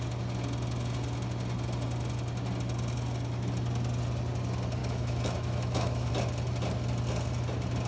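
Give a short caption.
Brake-booster test machine running with a steady low hum from its vacuum pump.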